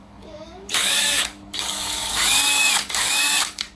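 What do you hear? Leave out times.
National EZ6504 12 V cordless impact driver run with no load in several short trigger pulls.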